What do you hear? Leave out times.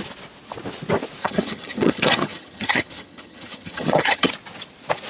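Small 3D-printed plastic parts of a toy car being handled on a tabletop.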